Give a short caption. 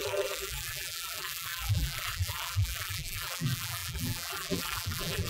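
A whiteboard being wiped clean: a steady rubbing hiss as an eraser scrubs back and forth across the board.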